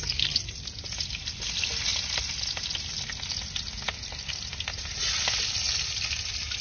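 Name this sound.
frying oil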